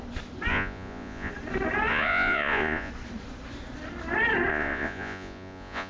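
Young bulldog puppies crying in high, meow-like whines: a short cry, then a long louder cry that rises and falls in pitch, then a third, shorter one.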